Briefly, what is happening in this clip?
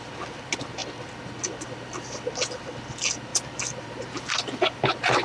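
A man chewing whole ghost chili peppers fast: faint, irregular crunches and wet mouth clicks.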